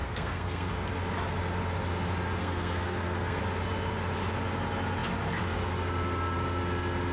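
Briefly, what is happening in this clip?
CAT 321C excavator's diesel engine running steadily under load, heard from inside the cab, with the hydraulics working as the bucket digs dirt. A few clanks and scrapes of the bucket.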